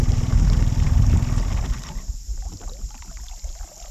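Small outboard motor on a jon boat running at low speed, then dropping away about one and a half seconds in as the boat comes in to the dock. A few light knocks follow.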